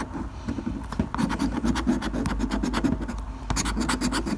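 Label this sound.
scratchcard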